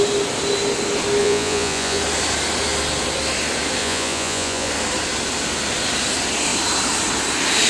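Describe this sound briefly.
Airbus A330 jet engines running at taxi power as the airliner rolls past: a steady engine noise with a faint whine.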